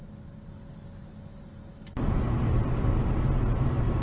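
Steady motor-vehicle engine and road noise. About two seconds in it switches abruptly to a much louder, heavier rumble that runs on steadily.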